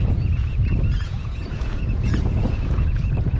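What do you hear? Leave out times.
Steady wind rumbling on the microphone over water sloshing around a kayak on choppy water.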